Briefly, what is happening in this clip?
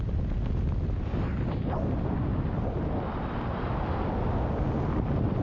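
Air rushing over the camera's microphone during a skydive.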